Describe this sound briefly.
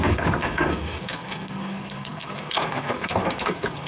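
Socket ratchet clicking as the wheel bolts are run in and tightened.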